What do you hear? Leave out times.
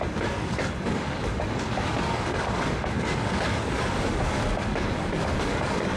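Freight train rolling past at speed: steady rumble of the wagons, with the wheels clicking over the rail joints in quick repeated groups.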